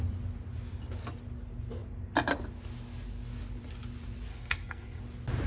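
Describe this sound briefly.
Noodles cooking in water in a small electric pot, with a low steady rumble of simmering underneath.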